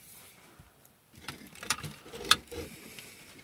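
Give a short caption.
A clear plastic ruler knocking and clicking as it is handled and stood upright beside a plastic toy robot.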